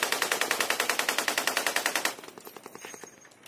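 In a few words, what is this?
machine gun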